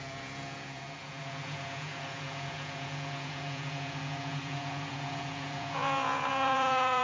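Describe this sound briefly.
Guild rotary multi-tool spinning a cutting disc through the metal rail of OO gauge model railway track: a motor whine that sags in pitch each time the disc bites, over a high grinding hiss.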